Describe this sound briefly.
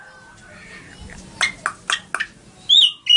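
Caged Oriental magpie-robin singing.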